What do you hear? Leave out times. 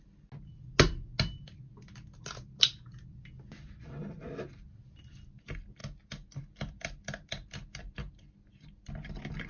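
Kitchen prep sounds.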